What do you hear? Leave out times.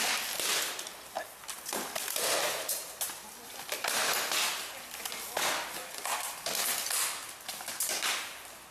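Rattan weapons striking shields and armour in SCA armoured sparring.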